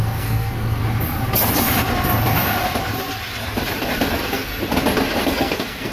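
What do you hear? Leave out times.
GE-built GEU-40 diesel-electric locomotive passing close at speed.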